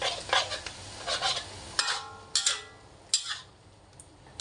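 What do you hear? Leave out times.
Metal spatula scraping and tossing rice vermicelli, napa cabbage and pork in a wok, in irregular strokes, some leaving a short metallic ring, over a steady sizzle from the hot pan.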